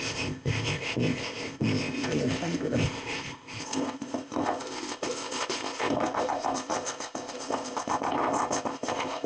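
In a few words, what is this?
wire brush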